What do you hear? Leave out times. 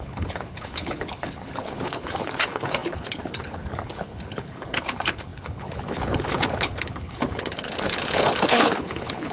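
Sailboat winch clicking on its ratchet as the mainsail halyard is cranked up, in repeated spells of cranking.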